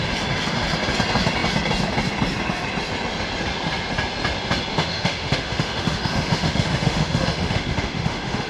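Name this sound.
freight train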